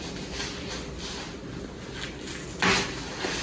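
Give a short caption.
Knocks and rustling from roof-rack parts being handled.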